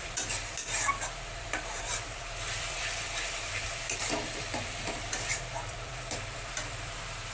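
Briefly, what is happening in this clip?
Spice masala paste sizzling in a steel kadai while a steel spatula stirs and scrapes through it.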